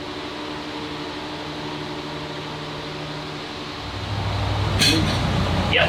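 A steady low hum, then one sharp wooden knock a little before the end as a heavy oak plank is pushed up against the hull frames.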